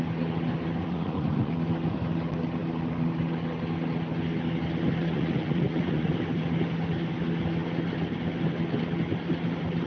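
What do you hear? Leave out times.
Desert air cooler running.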